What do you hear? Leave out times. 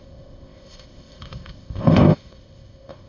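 Linesman's pliers working a wire end in a circular saw's handle housing: a few faint clicks.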